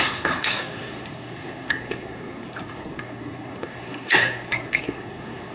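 A ladle clinking against a soup pot and a ceramic bowl as soup is dished up: a few sharp clinks with light ticks between, the loudest about four seconds in.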